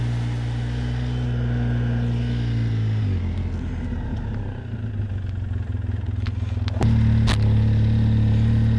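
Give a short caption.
Quad (ATV) engine running under throttle along a trail.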